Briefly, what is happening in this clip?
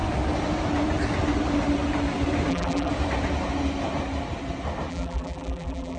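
Sotetsu 9000 series electric commuter train running through a station at speed without stopping.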